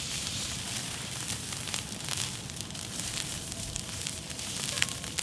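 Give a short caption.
Coconut milk and rice boiling in green bamboo tubes over an open wood fire, sizzling and spitting where it bubbles over onto the hot bamboo, with the crackle of the burning logs.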